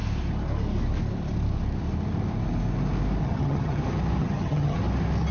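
Volvo B7RLE bus's seven-litre six-cylinder diesel engine and ZF automatic driveline, heard from inside the passenger saloon as the bus drives slowly along the street. The engine note shifts about one and a half to two and a half seconds in.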